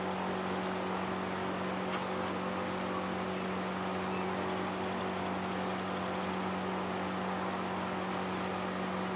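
A steady mechanical hum with a strong low tone and a few higher ones, holding an even level, with a few faint light clicks over it.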